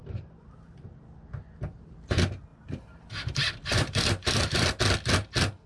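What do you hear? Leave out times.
Cordless drill running in short bursts as screws are driven into an RV compartment door to refasten the latch plate. A few bursts come early.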